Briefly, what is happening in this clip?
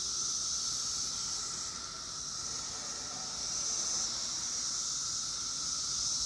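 Chorus of Brood X periodical cicadas.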